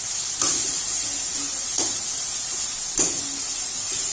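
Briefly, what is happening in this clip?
Pork pieces sizzling as they fry in an iron wok, a steady hiss.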